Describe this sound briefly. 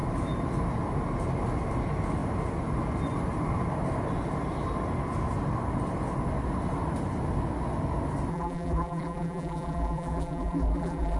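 Steady running noise heard inside the cabin of a Qingdao Metro Line 11 train, a CRRC Sifang-built Type B metro car, as it runs at speed on elevated track: a dense rumble of wheels on rail with a faint steady high whine above it.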